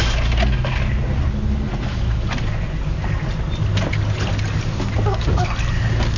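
Motorboat engine running steadily, a constant low drone.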